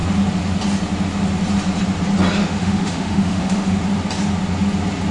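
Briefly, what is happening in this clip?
Steady low motor hum.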